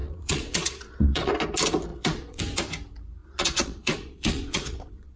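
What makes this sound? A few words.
torque screwdriver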